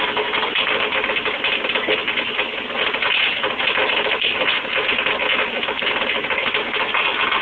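Cat drinking from a thin stream of tap water running into a stainless steel sink: faint, quick, irregular clicking and splashing of its laps at the trickle.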